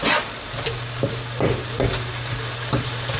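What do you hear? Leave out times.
A cooking utensil stirring and knocking in a pan of ground beef, in many irregular clicks and scrapes over a faint sizzle.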